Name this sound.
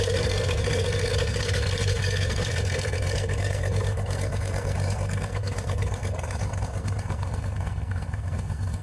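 car engine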